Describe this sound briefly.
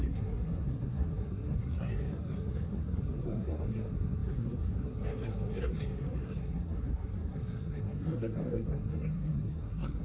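Cabin noise inside an Airbus A320 rolling on the ground after landing: a steady low rumble of the engines and the wheels, with faint passenger voices now and then.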